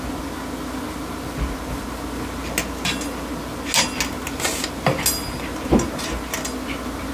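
A few light, scattered clicks and taps from handling a tape measure, a marker and a steel rod on a workbench, the sharpest about halfway through, over a faint steady hum.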